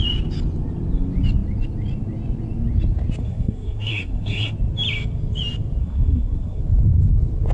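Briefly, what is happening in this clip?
A bird chirping in runs of short, sharp notes, five or six to a run, repeated several times, over a low rumble.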